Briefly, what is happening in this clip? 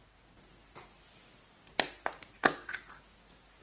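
Small plastic add-in cups being handled and opened, giving a series of sharp plastic clicks and snaps.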